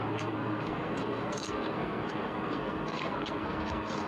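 A person chewing a mouthful of rice and curry close to a lapel microphone, with many small, sharp mouth clicks and smacks scattered irregularly through the chewing.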